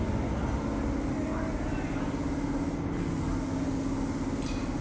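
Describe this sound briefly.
A steady hum through the workshop.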